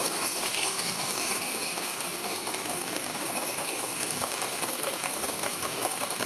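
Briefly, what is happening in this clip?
Small model steam engine running fast with a rapid, even mechanical clatter over a steady hiss of steam.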